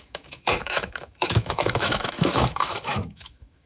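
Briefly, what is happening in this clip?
Plastic packaging crinkling and tearing by hand: a plastic mailer bag and the clear plastic box of a mini USB desk vacuum being opened.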